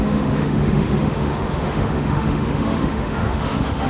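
Steady low rumble of outdoor background noise, with faint voices near the end.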